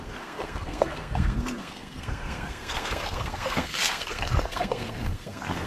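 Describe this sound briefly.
Wind buffeting the microphone, with irregular water sloshing and splashing as people wade and work a dip net in shallow marsh water.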